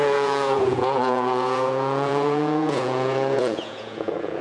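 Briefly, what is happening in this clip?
Rally cars on a hillclimb revving hard through bends, one car after another. Engine pitch rises and falls with gear changes and lifts, and the sound switches abruptly between cars several times.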